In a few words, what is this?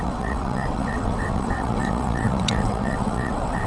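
ambient noise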